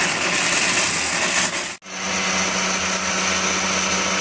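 Miyako 800-watt food processor's motor running its stainless-steel dry-grinding jar, grinding broken dried turmeric to powder: a loud, steady whir. It breaks off for an instant about two seconds in and then carries on.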